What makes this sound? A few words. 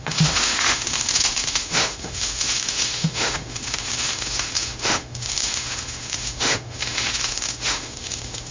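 slime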